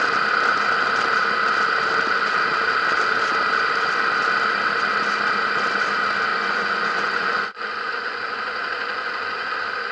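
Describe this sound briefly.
Riding noise from a helmet-mounted camera on a Harley-Davidson motorcycle: the engine running with wind rushing over the microphone.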